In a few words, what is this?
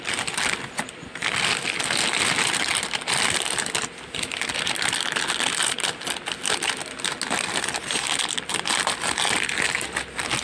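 plastic bag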